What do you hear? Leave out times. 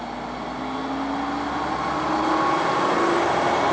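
Stadler GTW diesel multiple-unit light-rail train pulling away from the platform, its diesel engine and drive rising in pitch as it accelerates.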